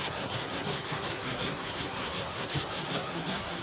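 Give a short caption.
Folding hand saw cutting through a small dry conifer trunk with quick, even back-and-forth strokes of the blade rasping through the wood.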